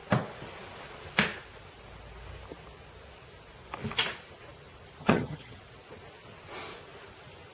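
A few short, sharp knocks and taps, about four spread over several seconds, over quiet room tone.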